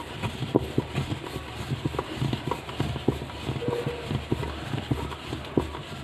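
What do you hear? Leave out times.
Screwdriver tightening the centre screw of a semi-automatic washing machine's plastic pulsator: irregular sharp clicks and knocks as the tool turns and taps in the screw head, over a low handling rumble.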